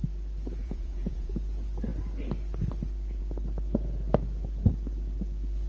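Steady low electrical hum from an old tape recording, with scattered soft knocks and clicks in the room. The loudest knocks come about four and four and a half seconds in.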